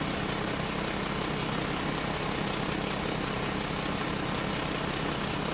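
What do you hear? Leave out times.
Mobile crushing-and-screening plant running: a steady diesel engine hum under the hiss and rattle of crushed aggregate pouring off its conveyor onto a stockpile.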